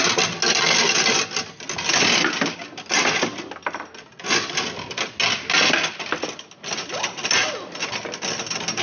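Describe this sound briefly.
Foosball table in fast play. Metal rods and player figures clatter and rattle rapidly, with a few short lulls.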